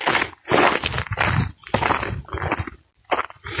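Footsteps walking at a steady pace on a dry dirt and grass track, a crunch roughly every two-thirds of a second.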